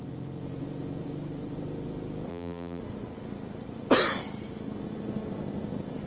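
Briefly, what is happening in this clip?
Vehicle engine idling steadily.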